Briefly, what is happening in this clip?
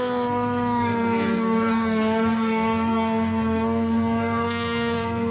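Ski-Doo 600 RS race snowmobile's two-stroke twin engine running at steady high revs, holding an almost constant pitch as the sled skips across open water.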